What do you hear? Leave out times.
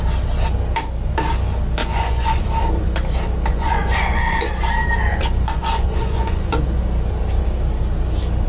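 Wooden spatula scraping and stirring melting butter in a nonstick frying pan over a gas burner, with many short scrapes and taps against the pan over a steady low hum.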